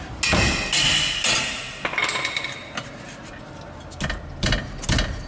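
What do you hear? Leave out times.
Steel 14 mm combination wrench clinking and knocking against a brake caliper bolt and bracket as the bolt is worked loose by hand.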